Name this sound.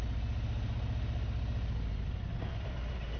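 motorcycle engine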